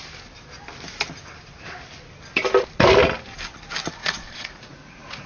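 Cauliflower being cut into florets against a boti blade: a run of crisp snaps and crunches as the stalks split, the loudest about two and a half seconds in.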